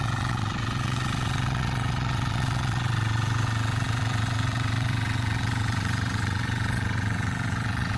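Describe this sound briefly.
Single-cylinder 173F diesel engine of a walk-behind mini tiller running steadily under load while tilling mud.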